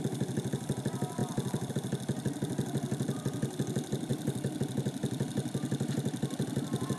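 Motorcycle engine idling steadily, with a fast, even putting rhythm.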